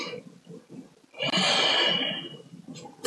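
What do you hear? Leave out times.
Hands rubbed briskly together, faint.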